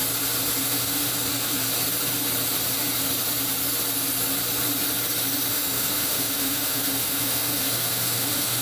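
Dental suction drawing air at the surgical site, a steady hiss with a low hum under it.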